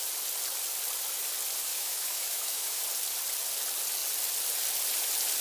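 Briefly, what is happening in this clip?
Waterfall pouring into a narrow rock cleft.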